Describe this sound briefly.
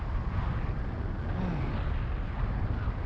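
Loud rushing wind buffeting the camera microphone of a paraglider in flight. It swells and falls with the gusts of airflow.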